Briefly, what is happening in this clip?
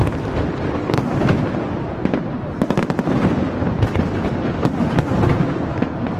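Aerial fireworks display: a rapid, irregular run of sharp shell bursts and crackling reports, some in quick clusters, over a continuous low rumble.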